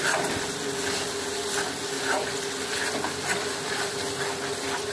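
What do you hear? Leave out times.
Spice paste sizzling as it fries in oil in a metal karahi, while a spatula stirs and scrapes the pan in many short strokes.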